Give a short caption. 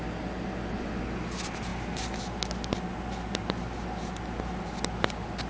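Steady mechanical hum of reef aquarium pumps and equipment.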